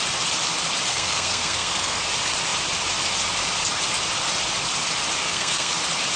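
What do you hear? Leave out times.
Steady rain falling: an even hiss with scattered ticks of drops.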